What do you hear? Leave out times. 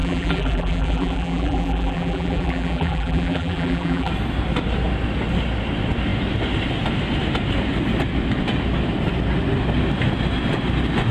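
Passenger coaches of a departing train rolling past, their wheels clattering over the rail joints in a steady rumble.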